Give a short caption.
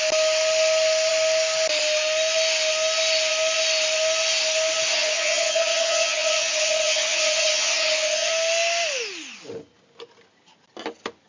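Electric quarter-sheet palm sander running steadily with a constant whine while sanding a pine board.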